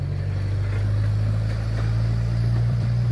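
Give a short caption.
Small tourist train's locomotive engine running with a steady low hum, heard from aboard the moving train.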